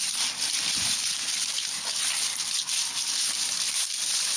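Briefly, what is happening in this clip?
Footsteps and rustling through grass and dry leaves: a steady run of swishes and crackles from walking through the meadow.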